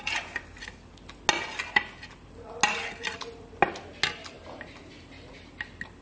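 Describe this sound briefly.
Close-up eating sounds: chewing fish and rice, with a metal spoon clinking and scraping against the plate in frequent sharp clicks.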